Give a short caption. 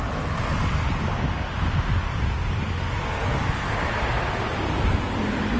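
Wind buffeting the microphone over a steady rush of road traffic on a wet road, with a low rumble.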